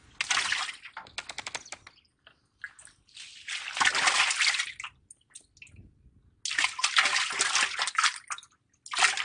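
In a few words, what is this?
splashing fish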